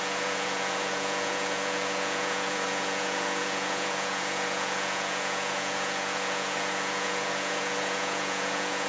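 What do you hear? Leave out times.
Steady hiss with a constant electrical hum of several tones, unchanging throughout: the room tone and recorder noise of a quiet, unoccupied room.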